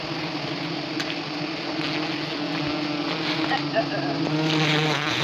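A mass of wild honey bees buzzing around their exposed combs on a tree trunk: a steady, even drone.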